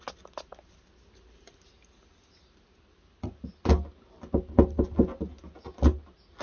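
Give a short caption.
Plastic scraper and pull tab being worked against a car's body panel: a few faint ticks.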